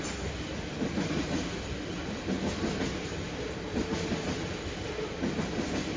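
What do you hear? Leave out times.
Loaded coal hopper cars of a freight train rolling past, the wheels clacking over rail joints in a steady, repeating rhythm.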